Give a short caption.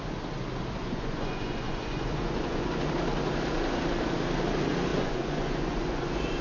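Motorbike riding through city traffic.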